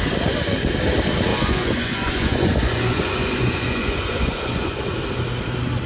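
Wind buffeting a phone's microphone in uneven rumbling gusts, with a faint steady low hum underneath.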